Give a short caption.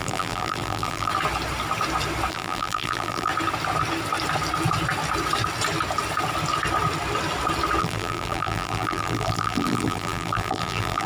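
Beef broth simmering in a pot, with a steady scatter of small bubbling pops.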